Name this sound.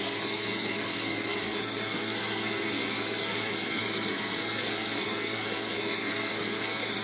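juicer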